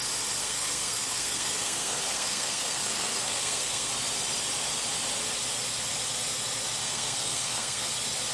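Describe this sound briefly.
Gasoline engine of a Timberking B-20 portable bandsaw mill running steadily, with a strong high hiss over it.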